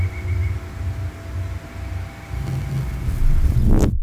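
A low, uneven rumble that swells near the end, with a faint pulsing tone dying away in the first second.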